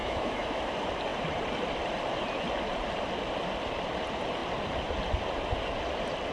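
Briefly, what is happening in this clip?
Steady rush of the Verdon river's water flowing over stones.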